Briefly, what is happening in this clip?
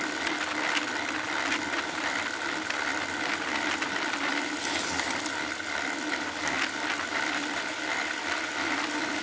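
Steady riding noise from a road bike, picked up by a bike-mounted rear camera, with a continual light rattle.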